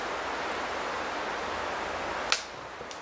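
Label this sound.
ambient noise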